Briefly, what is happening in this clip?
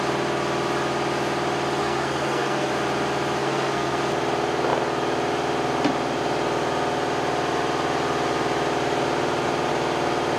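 Steady drone of running machinery with several held tones, its pitch mix shifting abruptly a few times.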